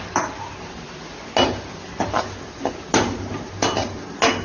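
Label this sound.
spatula and pan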